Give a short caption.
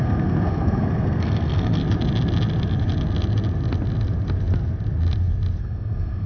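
Cabin sound of an Airbus A320 with CFM56 engines landing: a steady low rumble of engines and airflow on short final.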